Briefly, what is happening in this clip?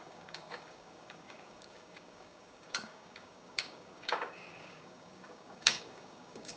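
Plastic building-brick toy fire truck being handled.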